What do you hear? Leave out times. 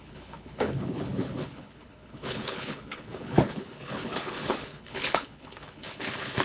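Handling noise.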